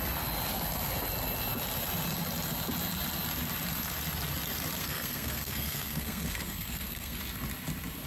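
Model N gauge Class 37 diesel and flask wagons running along the layout track: a steady low running noise with fine, irregular clicks of wheels over rail joints and pointwork, getting quieter in the second half.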